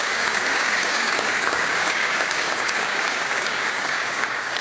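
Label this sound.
applause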